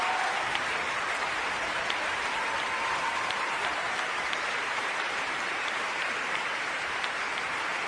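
Large theatre audience applauding steadily at the end of the performance.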